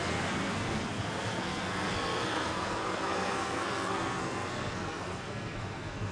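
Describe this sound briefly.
Steady engine hum and road noise of an open-top sightseeing bus driving through city traffic, heard from its open upper deck.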